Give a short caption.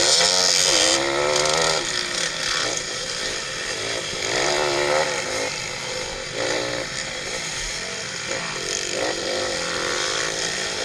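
Pit bike engine revving hard, its pitch climbing and dropping over and over through the gears, heard close up from the bike itself with other bikes running around it.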